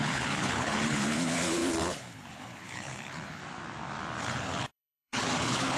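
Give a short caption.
Motocross bike engines revving hard as riders accelerate away over a dirt track, the pitch climbing and falling as they work through the gears.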